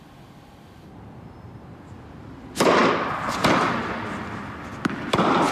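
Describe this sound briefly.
Tennis rally on an indoor court.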